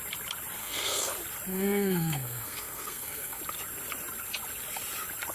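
Metal spoon clicking and scraping in a broken ostrich eggshell during eating, over the steady rush of shallow stream water. About one and a half seconds in, a short low hum from a person that falls in pitch.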